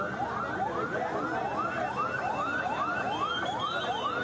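Emergency vehicle siren in fast yelp mode, rising sweeps repeating about three times a second, over the steady noise of a large crowd. A fainter second wailing tone comes in higher up around the middle.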